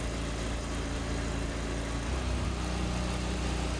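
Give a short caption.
Boat engine running hard at steady throttle, driving the boat through shallow water.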